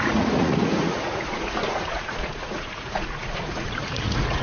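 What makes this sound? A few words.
ocean waves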